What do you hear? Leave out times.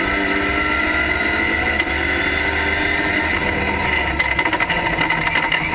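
Race car engine pulling hard in third gear, heard from inside the cockpit.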